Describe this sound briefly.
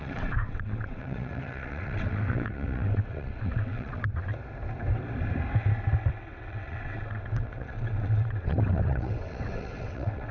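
Muffled underwater sound through a camera housing: a steady low rumble.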